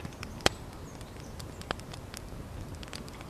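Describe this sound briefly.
Small dog eating meat scraps from a wooden bowl.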